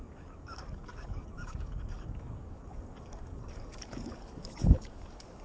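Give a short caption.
Small sea bass splashing at the side of a plastic kayak as it is drawn in and grabbed by a gloved hand, with light, scattered splashes of water.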